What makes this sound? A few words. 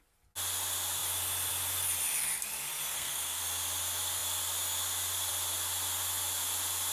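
chain sharpener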